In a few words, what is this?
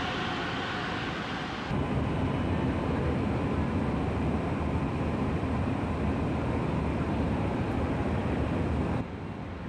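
pickup truck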